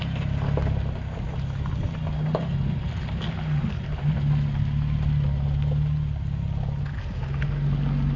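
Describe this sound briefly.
A motor running, its low hum made of several tones whose pitch drifts up and down, under a steady rushing noise with a few light ticks.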